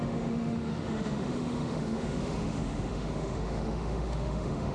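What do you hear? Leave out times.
A motor vehicle running steadily, heard from on board: a continuous engine drone with a faintly shifting tone, under road and wind noise.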